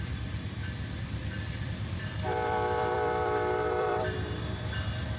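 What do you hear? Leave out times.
Amtrak GE Genesis P42DC diesel locomotive creeping up to a grade crossing, its engine rumbling steadily and growing louder as it nears.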